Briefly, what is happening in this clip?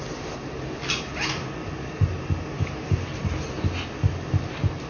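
Pekingese dogs moving about on a fabric sofa, with soft dog sounds.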